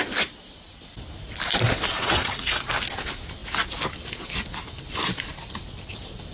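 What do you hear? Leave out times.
Glossy slime squished and stretched by hand, giving sticky crackling and clicking.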